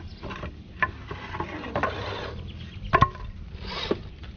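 Redcat Gen8 scale RC crawler climbing over logs and wooden boards: irregular knocks and clatters of its tires and chassis against the wood, the loudest a sharp knock about three seconds in.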